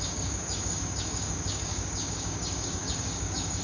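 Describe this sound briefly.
Insects calling in the grass.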